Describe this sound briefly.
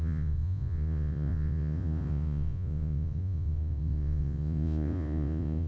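Honda Civic Type R FK8's turbocharged 2.0-litre four-cylinder heard from inside the cabin under hard driving. It revs up and drops sharply in pitch at each upshift, several times over.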